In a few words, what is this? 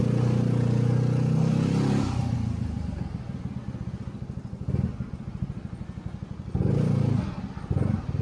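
scooter engine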